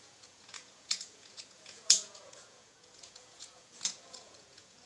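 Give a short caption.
Stiff thin plastic petals being handled and pressed together by hand: scattered sharp clicks and crackles of plastic, about half a dozen.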